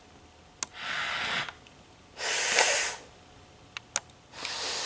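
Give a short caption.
A person breathing audibly close to the microphone.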